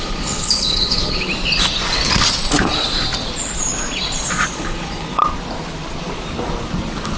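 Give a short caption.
Small birds chirping in short high calls around the palm crown, over rustling and light knocks from handling among the coconut fronds.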